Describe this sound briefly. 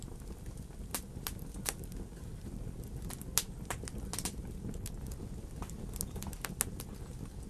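Wood logs burning in a fireplace, crackling in sharp snaps over a steady low rumble of flame.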